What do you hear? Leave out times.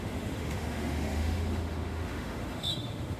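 Street traffic on a flooded road: a steady rush of vehicle engines and wheels moving through water.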